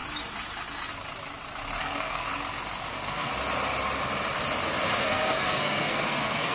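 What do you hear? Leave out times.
Diesel tipper lorry's engine idling.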